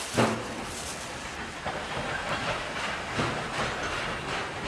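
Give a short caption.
SY-class 2-8-2 steam locomotive hauling a train of hopper wagons, its exhaust beating in a rhythm over a steady hiss of steam, with wheels clicking over rail joints.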